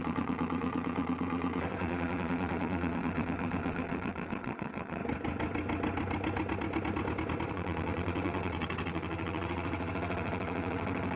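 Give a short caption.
Petter stationary diesel engine, rated 30 HP, running steadily at idle with an even, rapid exhaust beat. Its drive belt is off, so it is turning over without load.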